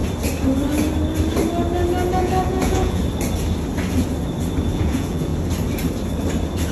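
Several hard-shell wheeled suitcases rolling along a jet bridge floor: a steady low rumble with a scatter of light clicks from the wheels.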